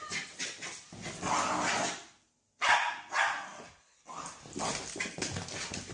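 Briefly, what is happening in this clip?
Miniature schnauzer growling and barking in excited play.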